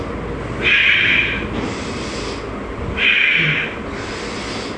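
A man breathing forcefully through repeated yoga forward bends: a loud, sharp exhale twice, each followed by a softer, hissier in-breath, repeating about every two and a half seconds.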